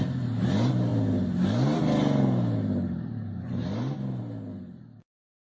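A vehicle engine running and revving up and back down three times, cut off abruptly near the end.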